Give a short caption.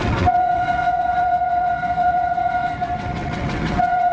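Horn of an Indian Railways WDP-class diesel locomotive sounding on one steady pitch.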